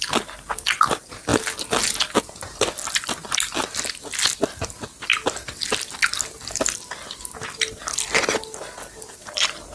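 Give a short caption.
Close-miked chewing with many sharp crunches from biting raw cucumber slices.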